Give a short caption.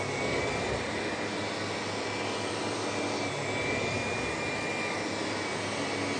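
Miele Complete C3 Cat & Dog cylinder vacuum cleaner running on full suction power, its floorhead pushed over carpet: a steady rush of air with a thin high whine.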